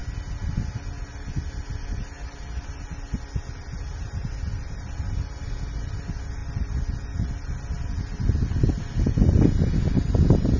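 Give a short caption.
Small battery-powered handheld misting fan running, its airflow buffeting the microphone as a steady low rumble.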